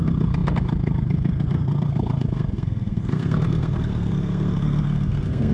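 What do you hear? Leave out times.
A few knocks and clatter.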